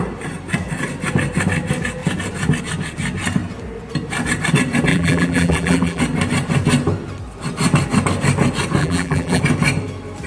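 A flat metal file rasping in rapid back-and-forth strokes over an 8-inch woofer's metal core, with a few brief pauses. It is roughening and cleaning the metal so the Fevicol glue for the new surround will grip.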